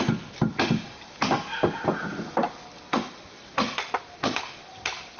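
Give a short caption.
Wooden mallet striking a wood chisel into boat timber.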